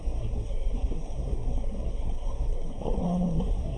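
Steady low background rumble, with a short, low hummed murmur from a man's voice about three seconds in.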